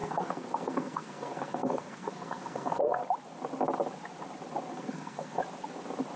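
Underwater sound picked up by a submerged camera on a rocky bottom: irregular clicks, crackles and faint gurgles, with a sharp knock about two and a half seconds in and another cluster of clicks about a second later.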